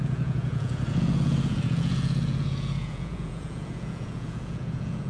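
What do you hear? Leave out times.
Downtown street traffic: a steady low engine hum.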